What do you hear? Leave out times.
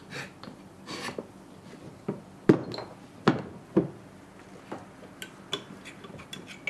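Shinogi nomi (triangular Japanese chisel) paring thin shavings from the inside of the blade opening of an oak plane block by hand: a series of short, irregular scraping strokes.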